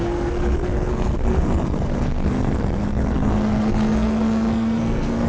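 Race car engine running hard on a straight, heard loud from inside the cabin over heavy wind and road noise. The engine note is mostly steady, dipping and climbing back about two seconds in.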